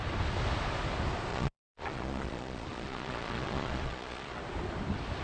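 Small waves washing onto a sandy beach, a steady rushing surf with wind buffeting the microphone. The sound cuts out completely for a split second a little under two seconds in, then resumes.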